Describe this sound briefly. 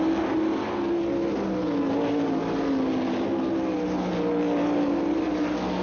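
Several sprint cars racing, their V8 engines running together at high revs, the pitch wavering up and down as they go round the track.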